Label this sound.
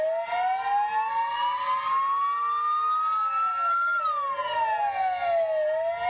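siren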